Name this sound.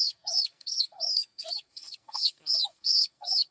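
turkey poult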